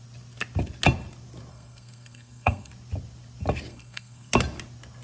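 Screwdriver prying between a rusted brake pad and the pistons of an original 1968 Camaro four-piston disc brake caliper: a series of sharp metallic clicks and knocks, about six, as the tool bites and slips against the pad and caliper, over a steady low hum.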